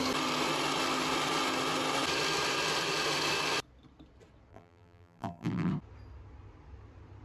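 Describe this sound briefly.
Glass and dishes clinking with a light ring.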